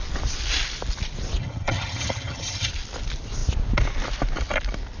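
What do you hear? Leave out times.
Pick mattock swung overhead and striking rocky soil.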